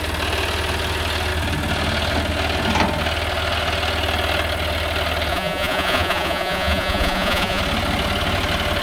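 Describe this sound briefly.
John Deere 5303 tractor's diesel engine running steadily while its front-loader bucket scrapes and spreads gravel.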